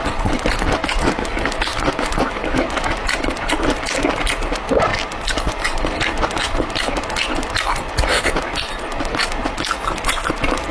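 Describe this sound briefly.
Close-miked eating sounds of a person chewing and slurping wide noodles in chilli broth: many sharp, wet mouth clicks and smacks at irregular intervals, with a few longer slurps.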